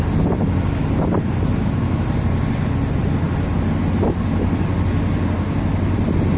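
Steady low drone of a river boat's engine with water rushing past, and wind buffeting the microphone, heard from aboard the moving boat.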